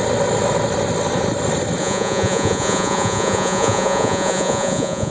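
Backhoe loader's diesel engine running steadily under load as it pushes a heap of sand with its front bucket: a loud, even drone with no breaks.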